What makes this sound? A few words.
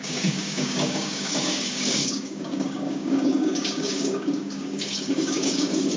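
water tap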